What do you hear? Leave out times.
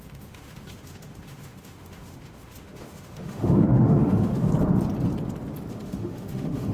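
Thunder over steady rain.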